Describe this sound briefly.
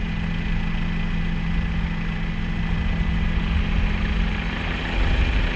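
An engine running steadily: a low hum under a broad hiss.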